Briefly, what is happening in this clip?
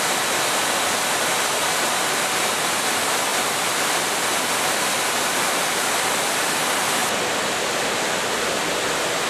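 A steady, even rushing hiss of noise, unchanging in loudness.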